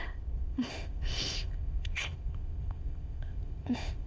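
Close-miked kissing sounds made by a voice actress: a series of short, breathy mouth noises and sharp wet lip smacks, roughly one a second.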